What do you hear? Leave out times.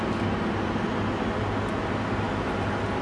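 Loud, steady drone of street traffic with a constant low hum.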